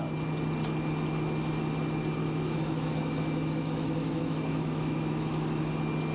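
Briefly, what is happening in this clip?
A sawmill's engine running steadily at constant speed, with a thin steady high whine over its note.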